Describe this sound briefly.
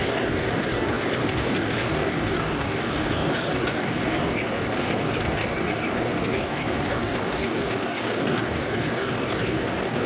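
HO scale model train running past close by: a steady whir of the motor and wheels on the track, with light, irregular clicks.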